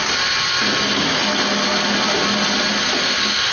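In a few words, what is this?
power screwdriver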